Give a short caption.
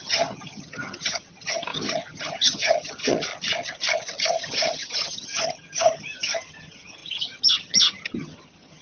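A cow being milked by hand.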